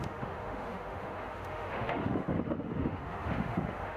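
Wind buffeting the microphone, in stronger gusts about halfway through, over a steady low rumble.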